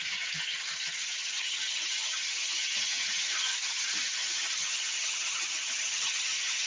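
Sliced potatoes sizzling steadily in hot oil in an open frying pan while a spatula turns them over.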